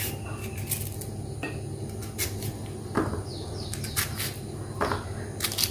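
A small knife cutting through fresh pineapple held in the hand: soft crunching cuts and light clicks of the blade at irregular moments, roughly one a second, over a faint low hum.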